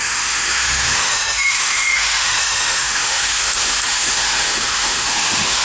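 A steady, even hiss, with a few faint clicks near the middle.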